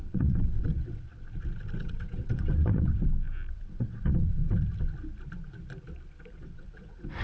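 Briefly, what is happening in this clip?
Motorcycle at road speed heard from a camera mounted on its fairing: heavy wind rush on the microphone with the engine's drone underneath.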